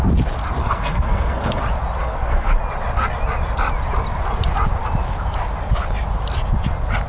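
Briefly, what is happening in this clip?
Dogs playing outdoors, giving short yips and whines.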